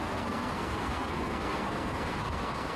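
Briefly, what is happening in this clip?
Jet engines of a McDonnell Douglas MD-11F freighter at go-around climb power, a steady loud rumble as the aircraft climbs away. Gusty strong wind buffets the microphone throughout.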